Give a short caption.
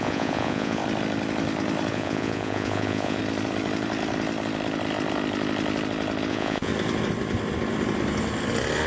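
Gas string trimmer's two-stroke engine running and cutting grass, revving up and down as the throttle is worked.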